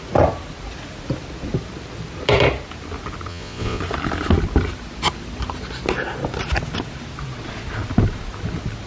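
Handling clatter from a rotating Mickey Mouse waffle maker: a few sharp plastic clicks and clunks, the loudest about two seconds in, as its filled side is locked, the unit turned over and the other lid opened.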